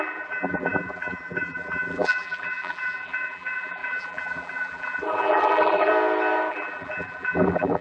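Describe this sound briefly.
Railroad crossing bell ringing with a steady repeated strike, while an approaching Norfolk Southern locomotive sounds its multi-note air horn for the crossing.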